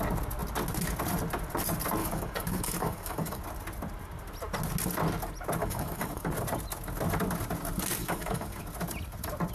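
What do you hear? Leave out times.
Domestic quails pecking at green onion and moving about on a wire-mesh cage floor: irregular sharp taps and scratches, some louder than others.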